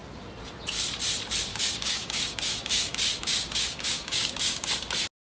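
Hand-held trigger spray bottle squirting water in quick repeated pumps, about five short hisses a second. The spraying starts about half a second in and cuts off abruptly near the end.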